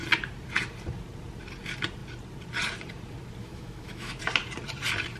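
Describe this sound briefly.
Kitchen counter handling sounds: scattered light clinks and short rustles of utensils and food wrapping, over a low steady hum.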